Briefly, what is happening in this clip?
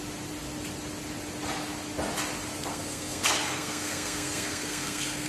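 Steady ventilation hum with one constant low tone, and a few short papery swishes of hand-held cardboard signs being shuffled and swapped.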